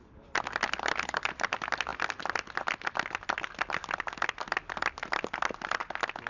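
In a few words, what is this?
applause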